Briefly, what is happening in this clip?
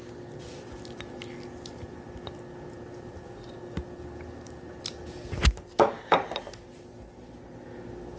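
A metal spoon stirring thick turmeric paste in a small bowl.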